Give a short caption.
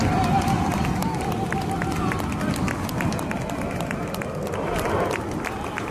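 Jet noise from a formation of Aermacchi MB-339 trainers with single turbojet engines flying past.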